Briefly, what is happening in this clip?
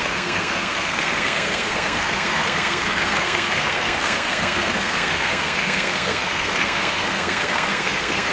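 Shallow rocky stream running over boulders: a steady rush of water.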